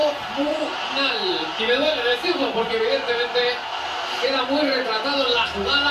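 Speech only: a television football commentator talking steadily in Spanish, quieter than a voice close to the microphone.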